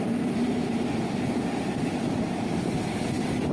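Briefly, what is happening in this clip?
COMAC C919 airliner's CFM LEAP-1C turbofan engines running at taxi power as the jet taxis and turns toward the listener.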